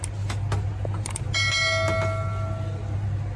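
Light clicks of a metal spoon, then a little under one and a half seconds in one clear metallic strike that rings like a small bell and fades over about a second and a half, over a steady low machine hum.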